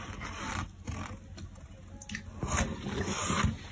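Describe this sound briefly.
Takeaway food packaging handled close to the microphone: faint rustling, crinkling and scraping of paper, foil and foam containers.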